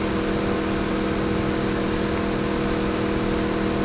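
Steady electrical hum with a faint hiss underneath, unchanging throughout, with no handling or tool sounds.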